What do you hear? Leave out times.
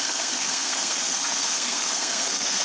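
A thin waterfall falling from a rock overhang and splashing steadily into a shallow pool and onto wet ground, heard from just behind the falling water: an even, unbroken hiss of splashing.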